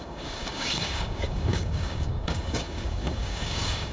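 A thick padded quilt rustling as it is folded up on a car's cargo-area mat, with one sharp click about two seconds in.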